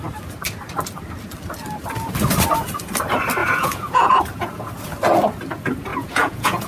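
A flock of native country chickens clucking in a pen, with short scattered calls and a few louder ones in the middle.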